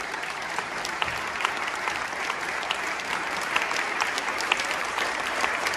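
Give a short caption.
Audience applauding.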